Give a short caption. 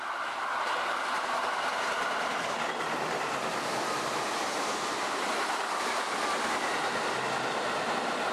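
Tobu 8000 series electric commuter train running through the station at speed without stopping.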